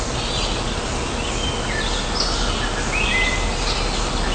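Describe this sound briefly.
Birds chirping and calling, with many short overlapping calls throughout, over a steady low background noise.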